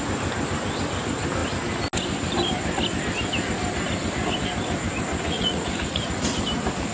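Rural outdoor ambience: scattered short bird chirps over a steady high-pitched insect drone, with a momentary dropout about two seconds in.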